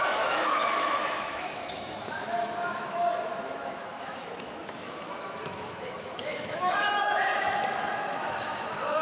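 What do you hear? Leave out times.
Indoor futsal game: players and bench calling and shouting, echoing in the gymnasium, with the thuds of the ball being kicked and played on the court.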